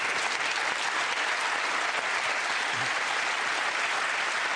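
The end-of-round whistle holds one steady high note that stops under half a second in. A studio audience applauds steadily throughout.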